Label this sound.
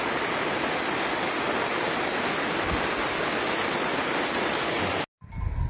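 sheep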